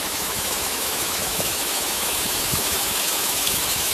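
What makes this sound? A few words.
water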